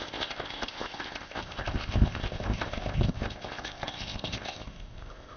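A thin stream of water pouring into a plastic bucket onto a slab of pressed sphagnum moss, splashing and trickling; it tapers off and stops near the end.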